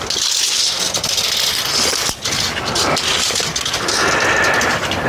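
Steel tape measure being worked and reeled in: a continuous rattling and clicking of the blade, with one sharp click a little over one and a half seconds in.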